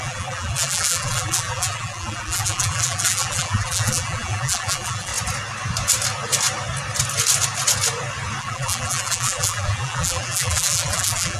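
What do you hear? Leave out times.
QiYi 5x5 speedcube being turned fast: a dense, continuous run of quick plastic clicks and clacks as its layers are snapped round during a speedsolve.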